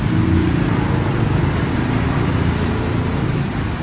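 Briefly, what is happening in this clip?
Steady low background rumble.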